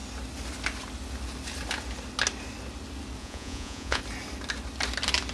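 Paper seasoning packet crinkling in short, scattered crackles as chili mix is shaken out of it onto browned ground beef, over a steady low hum.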